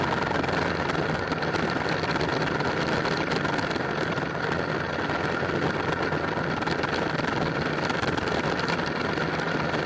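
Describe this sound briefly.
Racing go-kart engine running hard and loud at a steady pitch, heard from onboard the kart during a race.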